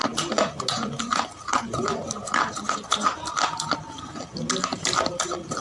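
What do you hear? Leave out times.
A person biting and chewing crispy KFC Hot & Spicy fried chicken close to the microphone.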